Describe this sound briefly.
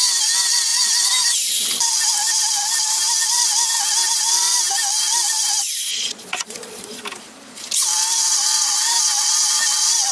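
Electric random orbit sander running against a hardwood cabinet panel: a steady high whine over a hiss.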